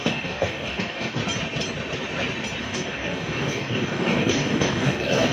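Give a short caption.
Indian Railways passenger coaches rolling past close by, a continuous rumble with the wheels clicking over the rail joints.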